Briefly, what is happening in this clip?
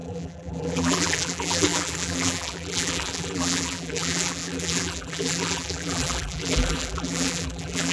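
Brastemp BWK14 top-load washing machine agitating a load of clothes in water.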